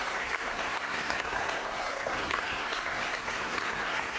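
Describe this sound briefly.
Theatre audience applauding steadily and densely.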